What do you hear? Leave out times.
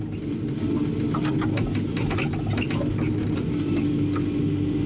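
Excavator's diesel engine running steadily, heard from the operator's cab, with scattered clanks and rattles as the arm and bucket work.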